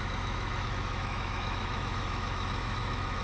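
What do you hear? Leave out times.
Tractor engine running steadily, heard from inside the cab as a constant low drone.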